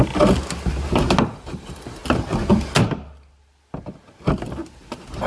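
A forked pry tool working a plastic plug-type body clip out of a pickup's plastic wheel-well liner: a series of sharp clicks and knocks of the tool against the clip and panel, with a short silent gap about three seconds in.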